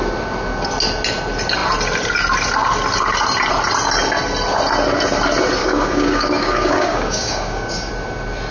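Cold water being poured from a cup into a narrow-necked bottle, trickling and splashing for about five seconds from two seconds in.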